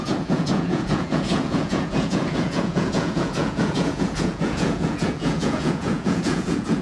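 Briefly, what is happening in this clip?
Steam locomotive sound.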